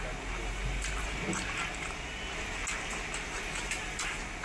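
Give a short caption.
Close-miked chewing of rice and fried pork: about ten sharp, wet mouth clicks and lip smacks at irregular intervals.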